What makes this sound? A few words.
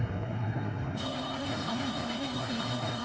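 machine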